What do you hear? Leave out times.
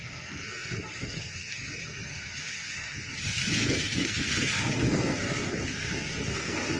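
Typhoon-force wind rushing and buffeting the microphone over rough, splashing harbour water.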